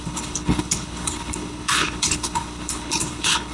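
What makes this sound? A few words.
keyboard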